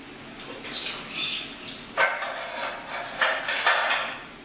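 Steel Bessey welding clamps being handled and set down on a steel fixture table: a few separate metal clanks and clatters, the sharpest about two seconds in.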